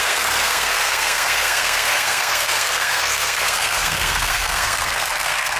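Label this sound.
applause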